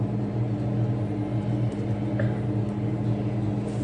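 Steady machine hum from a running appliance or fan. Over it, a couple of faint snaps as sweet potato leaves are plucked from their stems.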